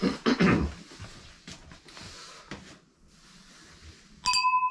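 Two stemmed glass beer glasses knocked together once near the end, a sharp clink that rings on briefly in a few clear tones.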